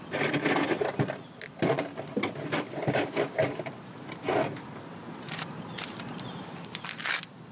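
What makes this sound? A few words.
power drill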